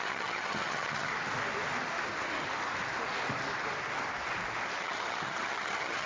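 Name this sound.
applause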